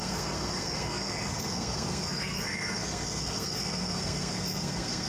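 Crickets chirping: a steady, high-pitched train of fast, even pulses, over a low steady hum.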